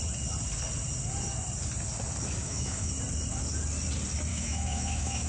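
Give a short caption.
Steady high-pitched insect chorus of crickets or cicadas in trees.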